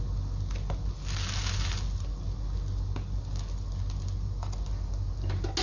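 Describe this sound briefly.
Bread roll filled with fried egg sizzling in a nonstick frying pan as its crust is crisped, the hiss coming in surges and fading to a quieter sizzle later.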